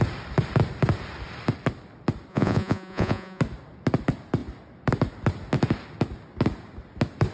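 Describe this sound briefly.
Aerial firework shells bursting in a rapid barrage.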